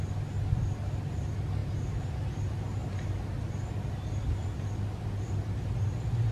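Steady low rumble of road traffic on the concrete bridge deck overhead, with faint short high chirps repeating throughout.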